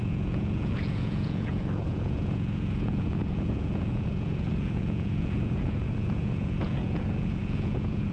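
2007 Harley-Davidson Sportster 883 Custom's air-cooled V-twin running steadily at cruising speed, with wind rushing over the helmet-mounted microphone.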